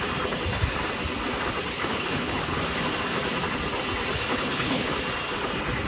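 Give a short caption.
Steady mechanical hum and hiss of running machinery.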